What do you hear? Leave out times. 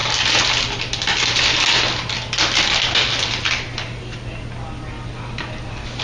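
Plastic packaging crinkling and rustling in irregular bursts as it is handled, with short pauses between, over a steady low hum.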